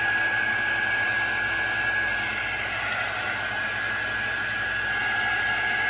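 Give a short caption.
Craft heat tool running steadily, blowing hot air to dry wet ink on watercolor paper: an even rush of air with a steady high whine from its fan motor.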